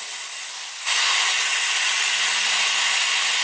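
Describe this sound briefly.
Small hard objects clinking, tapping and knocking as they are handled.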